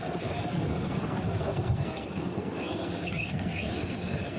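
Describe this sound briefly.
Arrma Vorteks RC truck driving on rough asphalt.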